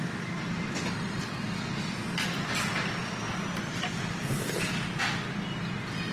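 A steady low rumble of background noise, with a few short clicks and knocks over it.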